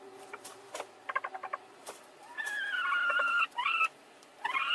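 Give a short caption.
Hens squabbling in a shared straw nest box, each trying to lay in the same spot.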